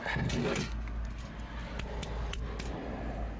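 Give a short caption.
Wind rumble on the microphone with several sharp clicks and knocks and a short scuffing burst.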